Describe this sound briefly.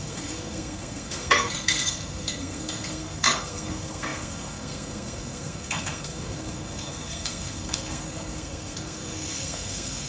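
Food sizzling on a teppanyaki iron griddle while metal spatulas clink and scrape against the plate.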